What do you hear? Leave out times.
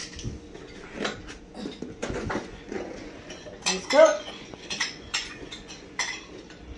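Metal spoons clinking and scraping irregularly against small bowls of cereal and milk as several people eat.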